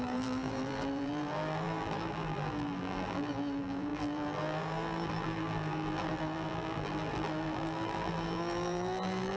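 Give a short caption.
Rally car engine heard from inside the cockpit at full stage pace, the revs climbing and dropping again and again as it works through the gears.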